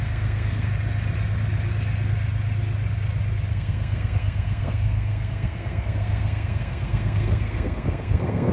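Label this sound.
diesel locomotive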